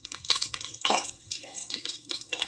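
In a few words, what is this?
spoon and pot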